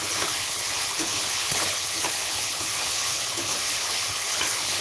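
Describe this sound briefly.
Chopped mushrooms frying in masala in an open aluminium pressure cooker, sizzling steadily as they cook down. A steel ladle stirs them, with scattered clicks and scrapes of metal on the pot.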